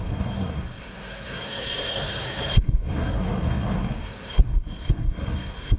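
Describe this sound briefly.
Jet dragster's turbine engine running with the afterburner lit, a loud steady rush with a high whine over it. The sound is broken several times by brief cut-outs and heavy low thumps on the microphone.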